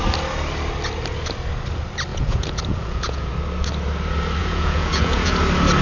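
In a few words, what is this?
motor vehicle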